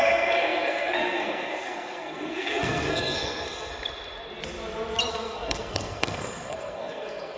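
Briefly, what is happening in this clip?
Indoor football match in a large sports hall: players shouting to each other, with the sharp thuds of the ball being kicked and bouncing on the hard court, echoing in the hall.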